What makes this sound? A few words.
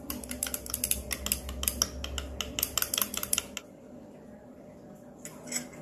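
stirring rod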